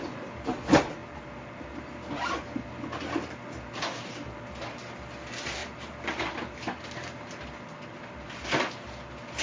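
Irregular knocks, rustles and clatter of things being handled and moved about, as in rummaging for batteries; a sharp knock about half a second in is the loudest.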